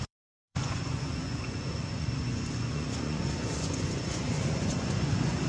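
Steady low outdoor background rumble with a faint thin high whine above it; the audio cuts out completely for about half a second near the start.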